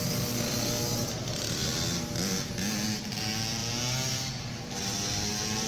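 Small 50cc–65cc youth motorcycles running laps of a dirt track, their engines revving up and easing off through the turns, with the pitch climbing in the second half.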